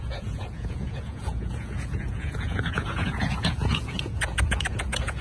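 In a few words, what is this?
dog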